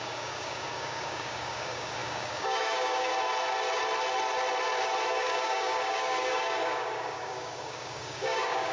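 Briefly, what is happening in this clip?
Amtrak passenger cars passing close, wheels rumbling and clattering on the rail.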